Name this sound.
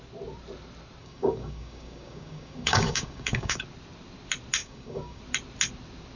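button clicks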